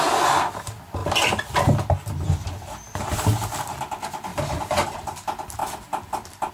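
Headphone packaging being handled: the clear plastic tray and cardboard box rustle briefly, then a run of light clicks and taps.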